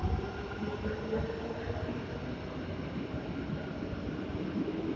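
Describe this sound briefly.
Rusich metro train approaching the platform.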